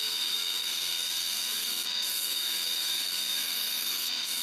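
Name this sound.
air compressor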